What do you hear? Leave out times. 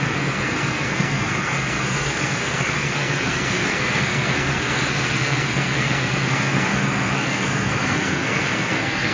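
Steady engine drone and tyre noise on a wet road, heard from inside a moving car's cabin.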